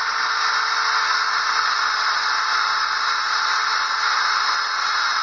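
Handheld power drill running at a steady speed, boring a small pilot hole through a paper template into a chopping board. Near the end the trigger is released and the motor winds down and stops.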